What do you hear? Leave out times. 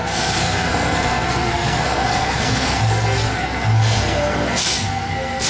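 Gravity-feed compressed-air paint spray gun hissing as it sprays.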